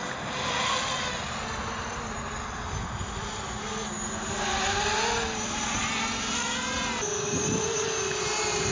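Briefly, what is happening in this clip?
Tarot TL250H FPV racing quadcopter with DYS 2206 2000KV brushless motors flying on a 3S battery: a buzzing propeller whine whose pitch rises and falls with the throttle.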